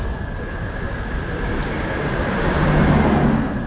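A car passing along a city street, growing louder to a peak about three seconds in and then fading, over steady traffic noise.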